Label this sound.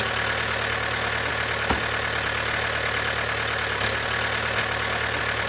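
toy tractor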